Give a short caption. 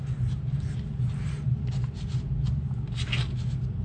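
Handling noises: scattered clicks, taps and rustles as a lipo battery, its wires and a soldering gun are picked up and set down.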